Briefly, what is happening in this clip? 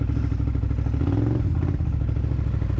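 Quad bike (ATV) engine running steadily under load, heard from on the machine as it crawls through mud.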